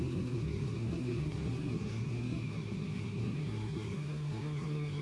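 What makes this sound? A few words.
motorcycle exhaust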